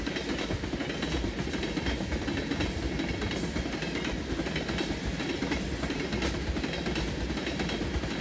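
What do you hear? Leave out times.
Freight train's diesel locomotive horn sounding one long blast.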